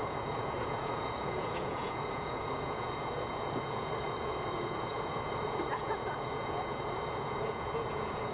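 C57 steam locomotive in steam, giving a steady hiss with a constant thin whine running under it, over the chatter of a crowd.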